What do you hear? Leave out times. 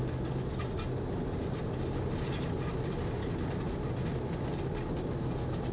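Electric mountain rack-railway train of the Schynige Platte Railway running downhill: a steady low hum with continuous running-gear noise and scattered clicks and knocks.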